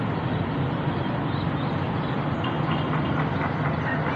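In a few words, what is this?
road traffic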